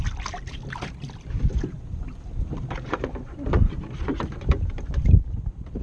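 Water sloshing and splashing in a plastic bucket as hands rinse fish fillets, in irregular bursts with a few low thumps.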